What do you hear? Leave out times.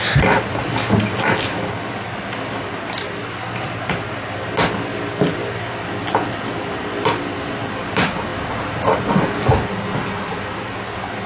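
Small plastic Lego pieces clicking and snapping as they are pressed together by hand onto a tiny model.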